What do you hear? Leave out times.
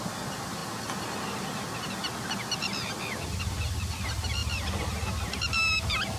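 Wild birds calling.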